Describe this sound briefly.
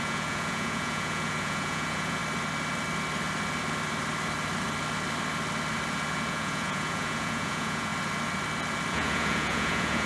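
A crane truck's Caterpillar 3208 V8 diesel running steadily while the crane is worked, with a steady whine over the engine.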